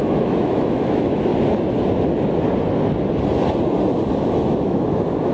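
Ocean surf breaking on the beach, with wind buffeting the microphone: a steady, deep rush of noise.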